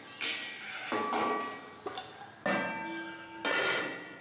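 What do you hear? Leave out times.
A steel kadai and its steel lid being handled on a gas stove: a series of sharp metallic clinks and clanks, each ringing briefly.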